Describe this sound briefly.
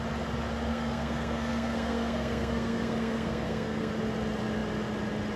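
JCB telehandler's diesel engine running steadily as the machine drives and lifts a loaded bucket up to a lorry's trailer.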